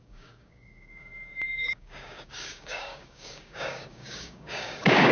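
A man breathing hard in quick, ragged gasps, about two a second and growing louder, breaking into a sudden loud burst of sound near the end. A thin high tone holds for about a second before the gasping starts.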